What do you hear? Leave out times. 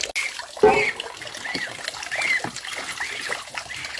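Water trickling and splashing.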